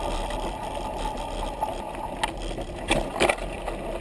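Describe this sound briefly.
Steady rushing and rumbling of a Trek Rumblefish mountain bike descending a dirt trail: wind buffeting the camera microphone over tyre noise on dirt and leaves.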